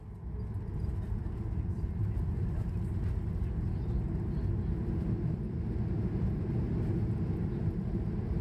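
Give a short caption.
Boeing 737-800 touching down, heard from the cabin.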